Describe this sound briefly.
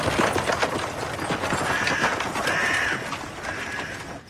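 Hooves of a pair of horses clip-clopping as they pull a horse-drawn carriage, the carriage rattling along with them.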